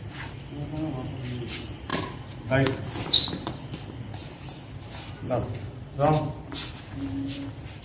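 Crickets chirping in a steady, high, continuous trill. Now and then a sharp hit cuts through it, the racquet striking the shuttlecock, loudest about three seconds in.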